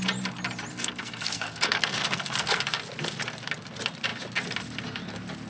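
Insulated electrical wires being handled and pulled through a breaker panel: a dense, irregular run of small clicks, scrapes and rustles as the stripped cable conductors rub and knock against each other and the panel.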